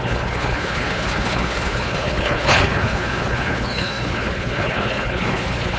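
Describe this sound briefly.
Double-stack intermodal container train rolling steadily past: a continuous rumble of steel wheels on rail. A few sharp clanks stand out.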